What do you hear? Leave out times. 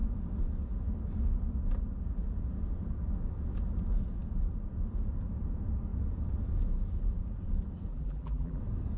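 Steady low engine and road rumble heard from inside a vehicle's cab while driving along a town street.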